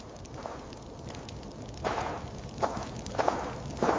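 Steady background ambience with a rushing, noisy quality, with a few short soft sounds about halfway through and near the end.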